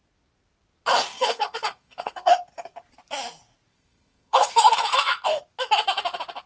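A young child laughing in several choppy bursts, starting about a second in, with a short pause near the middle.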